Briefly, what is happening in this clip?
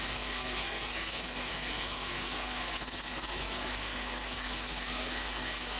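Night insect chorus.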